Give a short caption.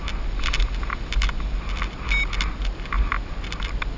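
Paragliding harness and gear being handled: irregular light metallic clinks and rustles.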